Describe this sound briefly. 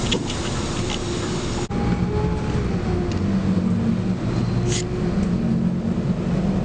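Scania K280UB bus's DC9 five-cylinder diesel engine running under way, its note rising and falling with road speed.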